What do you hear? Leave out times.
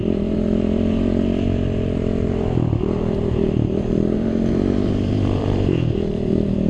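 Kawasaki KLX/D-Tracker's single-cylinder four-stroke engine being ridden, its revs rising and falling again and again, heard from on board the bike.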